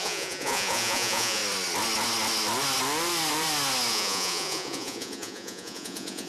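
1975 Poulan Wood Shark two-stroke chainsaw running, revved up and down a few times as the throttle is worked. It drops back to idle about five seconds in.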